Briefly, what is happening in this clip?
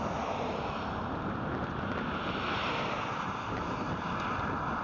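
Steady wind rush on the microphone and road rumble from a faired bike rolling along a road. A few times a hiss swells and fades as vehicles pass.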